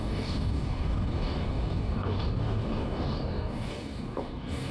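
Wind and tyre noise from a mountain bike being ridden along a paved street: a steady low rumble, dipping briefly about four seconds in.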